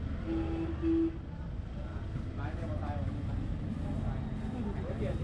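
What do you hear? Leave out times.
Street traffic running steadily, a low engine rumble from passing vehicles.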